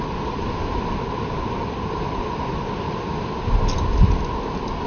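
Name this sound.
background noise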